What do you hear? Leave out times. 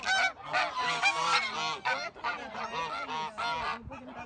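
A flock of white domestic geese honking, many calls overlapping without pause.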